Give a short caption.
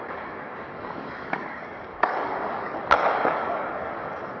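Ice hockey play on an indoor rink: a steady scraping of skates on the ice, broken by a few sharp knocks of sticks and puck.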